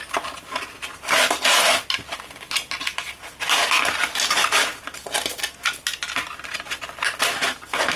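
Plastic pry tool worked into the seam of a portable power bank's plastic case, prying it open: scratchy scraping in three bursts, with scattered plastic clicks between them.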